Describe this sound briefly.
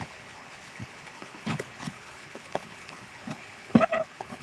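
Hands scraping and pulling at loose soil and roots in a dug hole: scattered short scrapes and knocks over a steady hiss.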